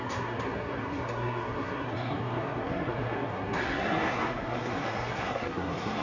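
Steady din of automated assembly-line machinery in a robotic body-welding shop: a broad rushing noise with a low hum underneath. A little before four seconds in the sound turns brighter and hissier.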